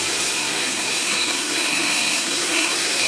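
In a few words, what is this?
leaf blower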